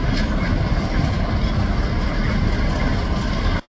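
Diesel locomotive leading a passenger train, a steady low rumble that cuts off abruptly near the end.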